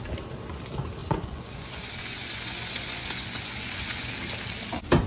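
Bacon sizzling in a frying pan. The sizzle grows louder about one and a half seconds in and drops back a few seconds later with a short knock.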